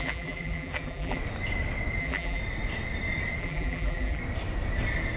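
Diesel locomotive running slowly into the station, its wheels squealing in one steady high tone against the rails over a low rumble, with a few sharp clicks along the way.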